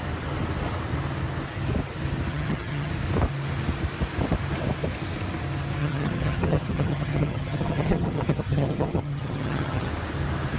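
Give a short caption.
Road noise from a moving vehicle on a wet road: a steady engine drone under tyre hiss, with irregular low rumbles.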